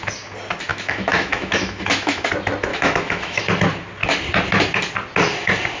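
Hands patting and pressing soft potato bread dough flat on a floured metal tray: a quick run of soft taps, several a second, growing busier after about a second.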